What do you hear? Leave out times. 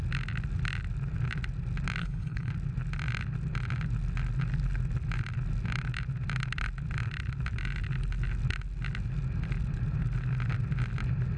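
Steady wind buffeting on the microphone of an action camera riding on a road bicycle at race speed. Under it run constant road rumble and frequent small rattles and clicks.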